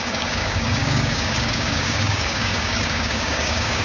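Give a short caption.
Sugar syrup boiling and sizzling in a nonstick pan with boiled vermicelli stirred into it, a steady hiss like rain.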